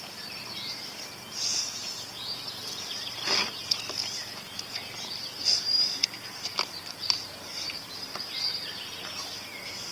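Outdoor ambience: a steady high-pitched insect trill, with a few bird chirps and a handful of faint clicks.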